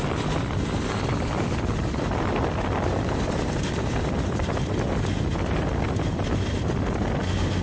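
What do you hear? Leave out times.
Benelli TRK 502X motorcycle's parallel-twin engine running steadily as the bike is ridden along, with wind rushing over the microphone.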